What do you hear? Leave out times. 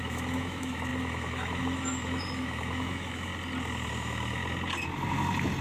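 JCB backhoe loader's diesel engine running steadily with a low hum while its backhoe arm works.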